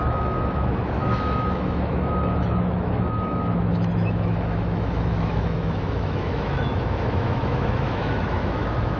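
A construction vehicle's reversing alarm beeping about once a second, then fading out about three and a half seconds in, over the steady low running of an engine and traffic.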